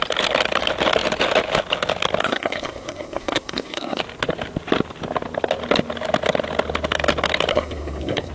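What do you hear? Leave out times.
Scattered clicks, scrapes and rustling of gloved hands and tools working inside an outdoor breaker panel while a 20 amp GFCI breaker is swapped out.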